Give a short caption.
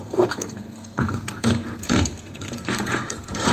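Scattered small clicks, taps and clatter of hand tools and a component being handled on a workbench while a replacement power MOSFET is fitted into a switch-mode power-supply board.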